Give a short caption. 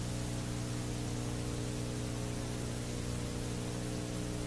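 Steady low electrical hum with a faint hiss and nothing else: the empty soundtrack of a silent film transfer.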